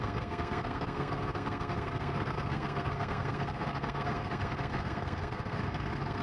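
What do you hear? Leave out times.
Stingray 185 LS bowrider under way, its MerCruiser 3.0L four-cylinder engine running at a steady hum over a constant rushing noise.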